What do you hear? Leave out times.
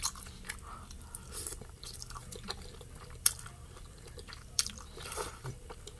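Close-miked sounds of a person eating spicy noodles and dumplings: chewing and wet mouth sounds, with many short, sharp clicks scattered throughout.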